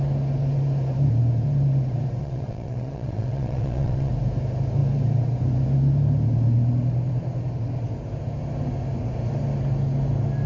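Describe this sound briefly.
Car engine hum and road noise heard from inside the cabin while driving slowly in traffic; the low hum shifts in pitch a few times as the car speeds up and slows.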